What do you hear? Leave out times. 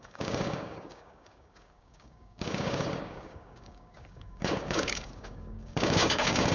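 Bursts of automatic rifle fire in a gunfight, about seven bursts with short gaps between them.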